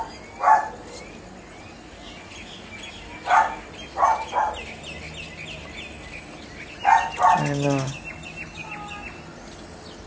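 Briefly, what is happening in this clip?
Birds calling in the trees.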